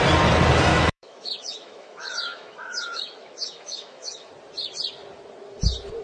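A loud low drone that cuts off suddenly about half a second in, giving way to morning birdsong: a string of short high chirps with a couple of brief whistled notes, and a few low thumps near the end.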